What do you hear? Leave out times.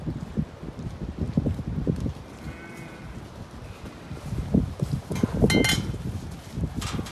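Horses trotting across a grass paddock, their hoofbeats coming in a quick irregular run of thuds.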